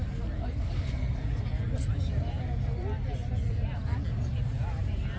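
Indistinct voices of people talking nearby, with no clear words, over a steady low rumble.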